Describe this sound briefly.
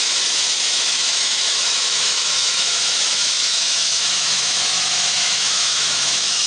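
Large water-cooled circular stone-cutting saw running through a big granite block, a steady loud grinding hiss of blade on stone with water spray.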